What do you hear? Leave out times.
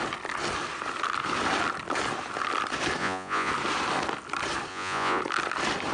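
Hands mixing dry gowe (kajiji) incense pieces with white yarayara crystals in a bowl.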